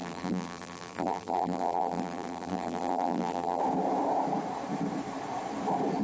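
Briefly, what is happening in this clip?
Ultrasound scanner's spectral Doppler audio, the sound of blood flow in abdominal vessels.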